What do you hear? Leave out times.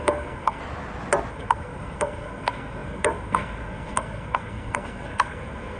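Table tennis rally.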